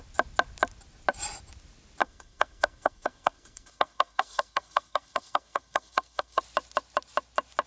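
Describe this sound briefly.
Large kitchen knife chopping on a wooden cutting board.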